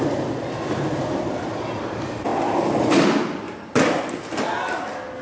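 Skateboard wheels rolling on a concrete floor, then a single hard clack of the board hitting the ground a little past the middle.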